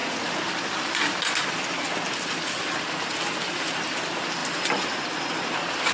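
Kitchen scissors snipping through crisp fried chicken, a few sharp snips around a second and a half to one and a half seconds in and another about four and a half seconds in, over a steady sizzling hiss of deep-frying oil.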